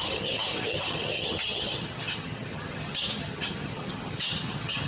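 Noodles being stir-fried and tossed in a hot iron wok with a steel ladle: rhythmic bursts of sizzling hiss with the ladle scraping the pan, about two to three strokes a second, easing off briefly around the middle.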